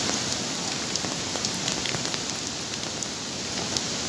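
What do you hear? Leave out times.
Heavy rain falling: a steady hiss with many scattered sharp ticks of drops striking close by.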